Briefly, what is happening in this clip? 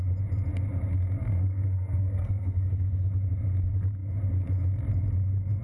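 Loud, steady low rumble of a bicycle riding over wet pavement, picked up through a seat-post-mounted GoPro Hero 2: road vibration and tyre noise carried up through the mount.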